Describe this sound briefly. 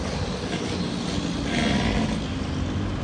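Heavy semi trucks running, with steady engine and road noise.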